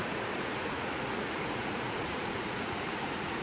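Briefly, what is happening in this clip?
Steady rush of a shallow river running over rocks, an even hiss with no breaks.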